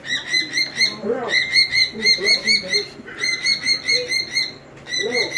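Cockatiel chirping in quick runs of short, even-pitched chirps, about six a second, broken by brief pauses.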